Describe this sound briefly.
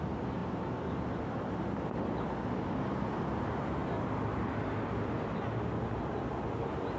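Steady city street noise: a continuous hum of road traffic.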